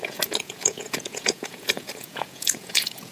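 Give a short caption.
Close-miked chewing of shortbread topped with chocolate cream: a run of crunches and wet mouth clicks.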